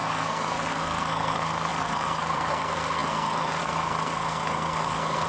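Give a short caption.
Two-stage walk-behind snowblower's small engine running steadily while it blows snow out of its chute. It grows gradually louder as the machine comes closer.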